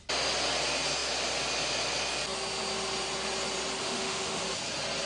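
Table saw running steadily while ripping a strip of solid American white oak along the fence; the sound starts abruptly, and a steady note joins it for about two seconds in the middle.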